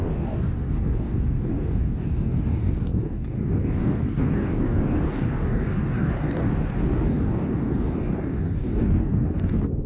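Wind rushing over the camera microphone of a paraglider in flight: a loud, steady, rumbling buffet of airflow.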